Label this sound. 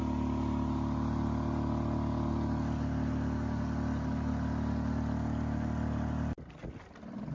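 outboard motor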